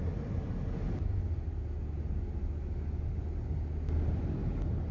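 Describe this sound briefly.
A car driving at road speed, heard from inside: a steady low drone of engine and tyres on the road.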